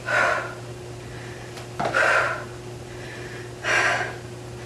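A woman's sharp breathy exhales, three of them about two seconds apart, one on each crunch of an abdominal exercise.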